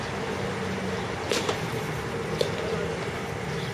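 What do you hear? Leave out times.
Several sharp cracks of baseball bats striking balls in batting practice.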